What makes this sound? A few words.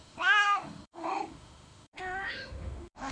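cat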